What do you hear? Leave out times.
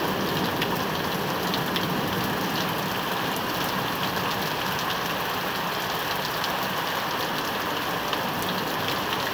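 Steady rain falling, with scattered sharper drops ticking through it.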